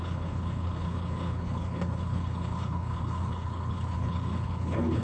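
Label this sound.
machine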